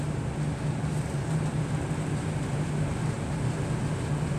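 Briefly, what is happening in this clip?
Scania Enviro400 MMC double-decker bus running, heard from inside the upper deck: a steady engine hum with road noise.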